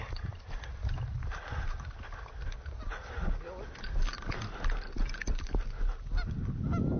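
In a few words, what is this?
goose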